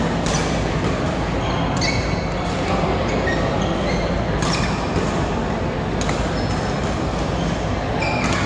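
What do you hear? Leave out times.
Badminton rackets hitting shuttlecocks, sharp irregular hits from several courts at once, echoing in a large hall, over a background of voices.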